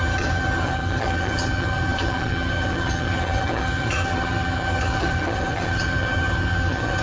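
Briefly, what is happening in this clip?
Hydraulic pump running steadily with a low hum and a high whine while a hydraulic ram pulls copper windings out of an A/C compressor stator.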